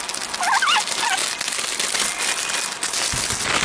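Plastic bubble-wrap packaging crinkling and crackling as it is handled and pulled open by hand.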